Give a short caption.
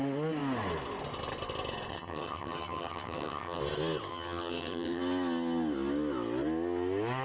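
Dirt bike engine revving up and down over and over as it is ridden slowly over steep, rough forest ground, with frequent short knocks and clatter from the bike.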